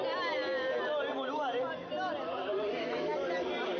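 Chatter of many people talking at once, several voices overlapping, steady throughout.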